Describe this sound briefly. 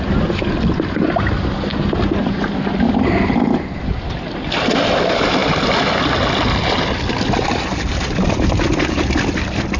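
Mesh fish weigh bag rustling and knocking as it is handled.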